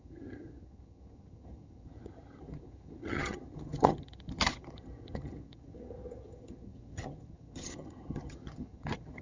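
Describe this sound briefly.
Footsteps crunching on loose rock and debris, with scattered clicks and scrapes, fairly faint.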